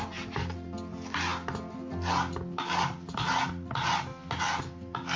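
Kitchen knife slicing roasted bell peppers into strips on a wooden cutting board: sharp taps of the blade on the board, each with a short scraping swish, about two cuts a second.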